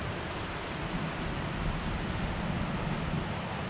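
Steady rushing outdoor noise of wind buffeting the microphone, mixed with ocean surf.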